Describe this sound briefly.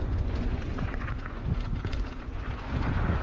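Ragley Big Al mountain bike ridden fast over a dirt trail: tyre noise on the dirt and wind buffeting the microphone, with frequent knocks and rattles from the bike over bumps. The rider thinks a foam insert would quiet the rattle.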